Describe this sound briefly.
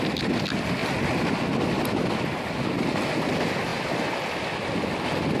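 Wind buffeting the microphone over shallow surf washing across wet sand.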